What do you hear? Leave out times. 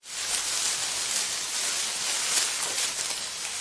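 Steady hiss of rain-like noise.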